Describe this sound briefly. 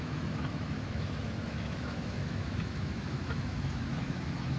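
Steady wind rush on the microphone of a handheld phone while riding a bicycle along a paved road.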